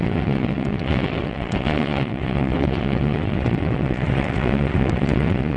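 Strong gusty wind buffeting the microphone: a loud, steady, rough noise that keeps shifting in strength.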